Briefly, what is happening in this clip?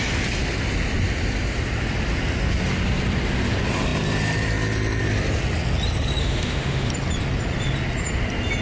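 Road traffic on rain-wet streets: passing cars with tyres hissing on the wet asphalt under a steady low rumble.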